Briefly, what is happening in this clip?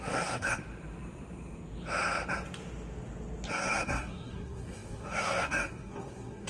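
A person breathing heavily close to the microphone.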